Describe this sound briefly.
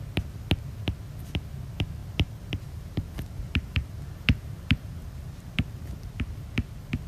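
Stylus tip tapping and clicking on a tablet's glass screen while words are handwritten.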